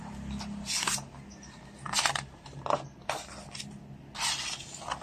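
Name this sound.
book pages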